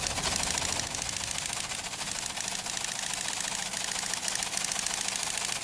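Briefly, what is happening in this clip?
Teleprinter clattering steadily as it prints out an incoming telegram: a rapid, unbroken mechanical chatter of keys striking the paper.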